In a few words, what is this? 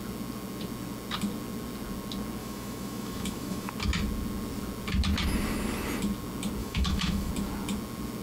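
computer mouse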